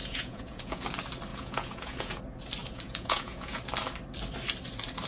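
Small plastic bags of diamond-painting drills being handled, crinkling with many light, irregular clicks.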